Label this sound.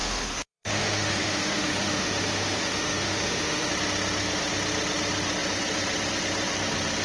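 engine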